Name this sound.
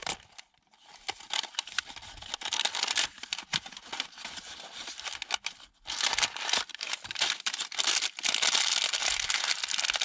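cereal packet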